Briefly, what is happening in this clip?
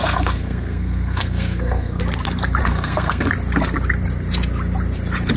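Water sloshing and trickling in a shallow plastic kiddie pool as a wet Morkie puppy wades and moves about in it, with a few brief puppy whimpers.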